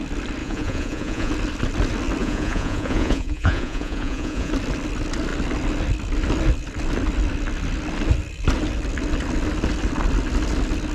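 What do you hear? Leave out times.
Mountain bike rolling down a loose dirt trail, heard through a ride camera: steady wind rumble on the microphone mixed with tyre and trail noise, with a few brief sudden dips in the noise.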